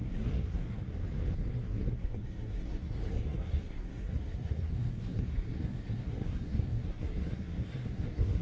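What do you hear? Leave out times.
Steady low wind rush on the microphone of a Suzuki motorcycle riding at freeway speed, with the bike's engine and road noise mixed in.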